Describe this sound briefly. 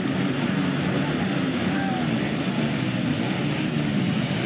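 Many small motocross bike engines revving together at a starting gate and on the track, their pitches rising and falling over one another.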